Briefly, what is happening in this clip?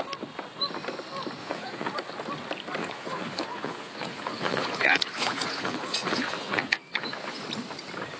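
Water splashing and lapping around a kayak hull, with clicks and knocks of fishing gear as a hooked kokanee is reeled in and landed.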